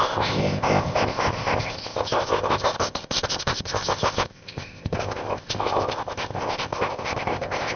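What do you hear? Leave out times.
Pen scratching on paper as a plastic spirograph gear is rolled around inside a toothed ring.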